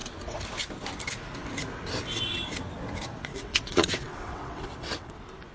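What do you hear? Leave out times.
Utility knife cutting and scraping a thin insulating strip used as a slot wedge for an alternator stator: a string of short, sharp cuts and scrapes with a few louder clicks.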